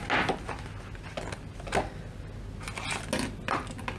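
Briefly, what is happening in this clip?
Handling noises from a coloring book and coloring pens: a string of separate clicks and knocks with some paper rustle.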